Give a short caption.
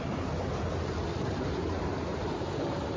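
Shallow rocky river flowing over stones: a steady, even rush of running water.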